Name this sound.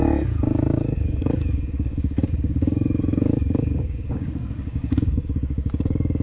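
motorcycle engine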